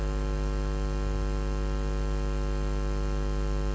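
Steady electrical mains hum from the microphone and sound system: a low, unchanging hum with a ladder of fainter higher tones above it.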